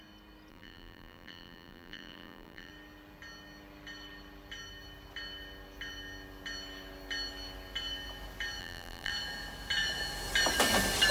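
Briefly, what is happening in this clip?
Diesel-hauled MBTA commuter rail train with bilevel coaches approaching.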